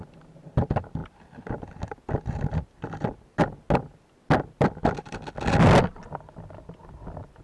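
Underwater knocks and clicks of a speargun and its mounted camera housing being handled, at irregular intervals, with a louder rush of water about five and a half seconds in.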